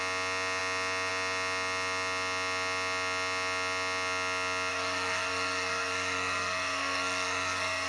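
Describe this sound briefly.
Electric hair clippers running steadily at an unchanging pitch, a continuous buzz with no starts or stops.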